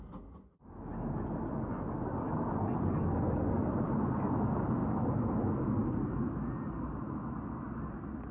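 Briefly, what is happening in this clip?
Steam tank locomotive pulling away.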